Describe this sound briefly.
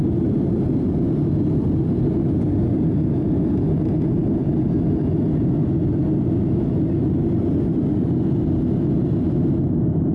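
Steady cabin noise of a Boeing 757-200 in its climb after takeoff: the engines and rushing air make an even, low rumble that holds at one level throughout.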